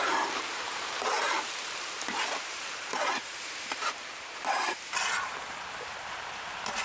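Pre-boiled turkey meat sizzling in sesame oil in a large wok, with a steady hiss. A flat metal spatula scrapes and turns the meat about once a second in uneven strokes.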